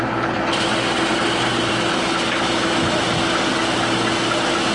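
Steady machine hum from the room's running fog and lighting equipment, with a constant low tone. An even hiss comes in sharply about a second in and holds.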